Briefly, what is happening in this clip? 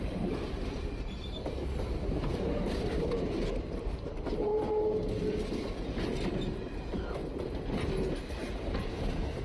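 Steam locomotive whistle blowing for a grade crossing: one long blast, a short toot.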